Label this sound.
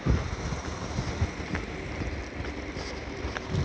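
wind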